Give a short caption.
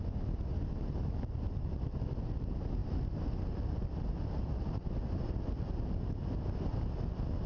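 Steady wind rush over the microphone of a camera on a BMW motorcycle riding at highway speed, mixed with the bike's engine and tyre noise.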